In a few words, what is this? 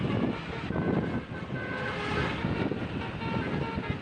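bus horn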